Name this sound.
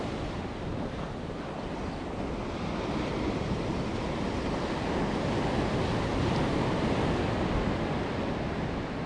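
surf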